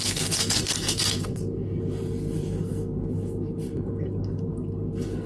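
Kitchen handling sounds while meat is seasoned in a pan: a quick, loud rattling run of about a dozen clicks for a second and a half, then a few faint short shakes of a seasoning shaker, over a steady low hum.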